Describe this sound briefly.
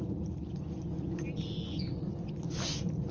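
Walking through a grassy field with a handheld phone: a steady low rustle of footsteps and handling noise.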